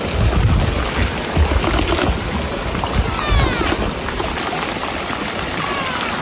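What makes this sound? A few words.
water splashing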